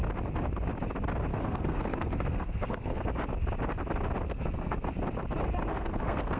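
Wind rushing over the microphone from an open car window, over the low rumble of a vehicle driving on a dirt road.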